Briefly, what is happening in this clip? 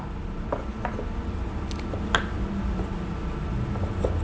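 Wooden knobbed shape pieces of a wooden shape puzzle being handled and set into the cut-outs of the puzzle board: a string of light wooden clicks and knocks with some soft rubbing.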